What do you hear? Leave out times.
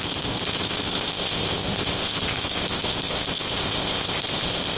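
Graupel pellets mixed with snow striking nearby surfaces.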